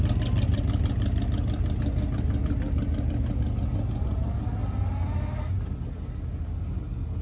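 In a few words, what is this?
car engine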